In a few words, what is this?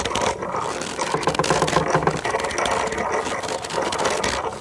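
harmonograph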